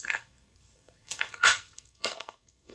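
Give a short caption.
Teeth biting into a very hard lump of edible clay: sharp, scattered crunches with chewing between them.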